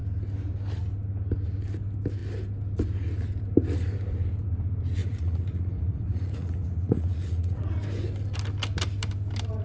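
Parchment paper rustling and crinkling, with scattered small clicks and knocks, as thick brownie batter is tipped from a mixing bowl into a parchment-lined pan; the crackling gets busier near the end. A steady low hum runs underneath.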